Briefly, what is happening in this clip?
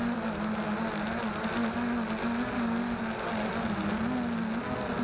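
FreeX Skyview quadcopter's motors and propellers buzzing steadily in flight, heard close up from the onboard camera, the pitch wavering up and down with the throttle.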